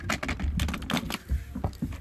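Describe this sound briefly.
Plastic parts of a Hot Wheels playset and die-cast toy cars clicking and clattering irregularly as they are handled.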